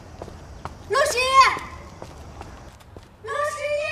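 A young woman shouting a name twice in long, high-pitched calls, one about a second in and another near the end, with faint footsteps in between.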